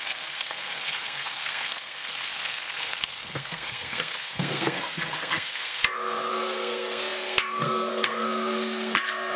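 Sliced onions sizzling in hot oil in a large aluminium pot, with a long metal spatula stirring and scraping against the pot. About halfway in, several steady tones join the sizzle, along with the scrapes.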